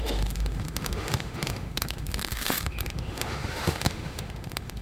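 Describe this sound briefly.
Kalita hand-cranked coffee mill grinding coffee beans. Scattered sharp cracks and crackles come first.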